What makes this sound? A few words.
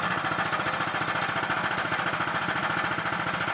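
bandsaw mill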